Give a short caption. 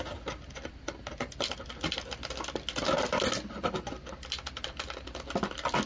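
Plastic toy parts and packaging handled by hand: irregular clicks and snaps, with stretches of crinkling and tearing.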